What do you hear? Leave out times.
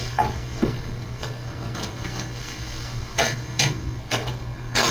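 Scattered clicks and taps of screws and metal parts being handled as a part is unscrewed and taken off the top of a Pyrotronics System 3 fire alarm control panel.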